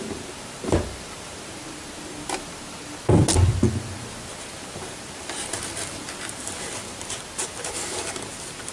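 Cardboard model-locomotive box handled and opened: a light knock about a second in, a louder clatter of knocks about three and a half seconds in, then faint scratchy rubbing of fingertips over the black foam insert.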